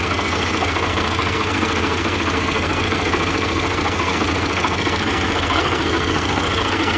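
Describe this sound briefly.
Tractor's diesel engine idling steadily.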